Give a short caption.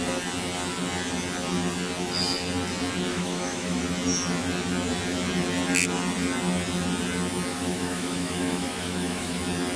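A steady electrical hum with a buzzing edge, unchanging throughout, with a few faint short clicks over it.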